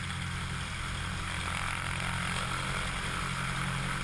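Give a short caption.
Cessna 150's four-cylinder Continental O-200 engine and propeller running at low power while taxiing, heard close up from outside the cabin.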